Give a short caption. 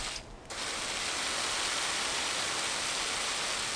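Garden hose spray nozzle on its mist setting, giving a steady hiss of fine water spray.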